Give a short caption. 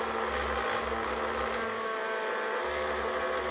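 Compact personal blender running steadily as its cup is held pressed down, grinding cabbage chutney to a paste.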